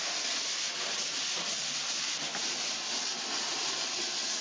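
Snare drum swept with brushes: a steady swishing hiss with no distinct strokes.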